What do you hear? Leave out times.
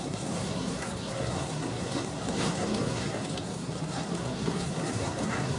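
Food sizzling in a hot frying pan, a steady crackling hiss dotted with short clicks and knocks of kitchen utensils.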